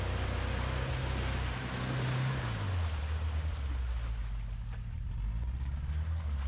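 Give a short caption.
Opel Frontera's 2.4 engine revving under load as the SUV crawls through a flooded, muddy rut on 35-inch Simex mud tyres.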